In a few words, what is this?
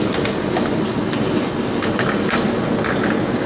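laptop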